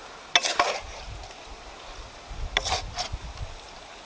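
Shrimp and shredded green vegetables being tossed and stirred in a stone bowl: a utensil clicks and scrapes against the bowl in two short clusters, about half a second in and again near three seconds in.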